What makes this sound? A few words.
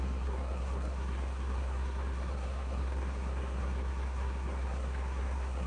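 water pump engine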